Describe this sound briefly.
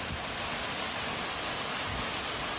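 Waterfall pouring into a pool: a steady, even rushing hiss, with a few soft low thumps.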